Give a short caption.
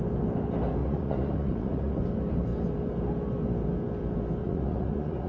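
Inside a Keikyū 2100 series electric train running at a steady speed: wheels rumbling on the rails under a constant hum that holds one pitch throughout.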